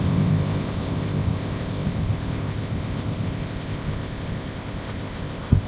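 Ship loader spout pouring granular fertilizer into a cargo hold: a steady machinery hum under a continuous rushing noise of the falling stream. One brief knock sounds shortly before the end.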